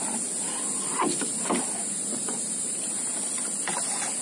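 Steady high-pitched chorus of insects, with two short sharp sounds about one and a half seconds in.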